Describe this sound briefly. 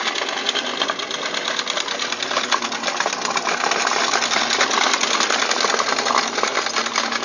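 Mamod model steam tractor running under live steam, its small single oscillating cylinder chuffing in a rapid, steady patter with a light mechanical rattle.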